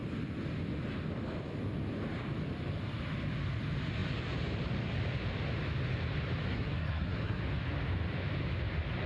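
Jet airliner engines at takeoff thrust, a steady deep noise that grows gradually louder, with wind buffeting the microphone.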